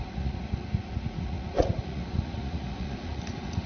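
12-volt DC cooling fan of a homemade kitchen chimney running steadily with a low rumble, drawing air up the aluminium duct. A brief falling whoosh about two seconds in.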